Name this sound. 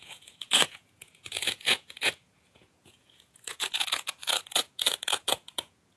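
velcro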